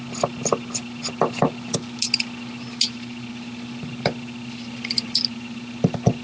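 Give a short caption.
Scattered small clicks and taps of a precision screwdriver working the tiny screws on an iPhone 4S logic board and metal frame, irregular and sharp, over a faint steady hum.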